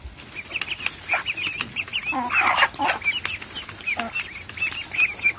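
A brood of ducklings peeping in a dense chorus of short, high calls, with a mother hen clucking among them. The calls are loudest and fullest about two and a half seconds in.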